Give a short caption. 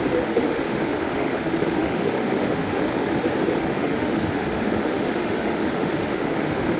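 Steady rush of a shallow, rocky stream running over stones and small rapids.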